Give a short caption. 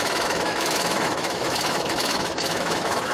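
Wildcat's Revenge roller coaster train running on its chain lift hill.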